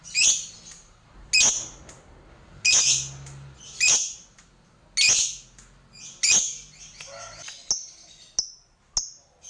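Lovebird calling: loud, shrill chirps repeated about once a second, turning into shorter, quicker calls near the end.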